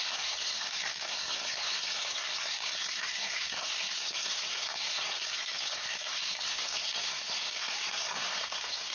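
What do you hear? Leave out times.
Battered chicken pieces deep-frying in hot oil in a kadai: a steady sizzle with constant fine crackling, while a wooden spatula turns the pieces in the oil.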